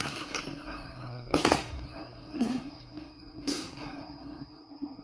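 English cream golden retriever giving three short barks or yips about a second apart, with quieter stretches between them.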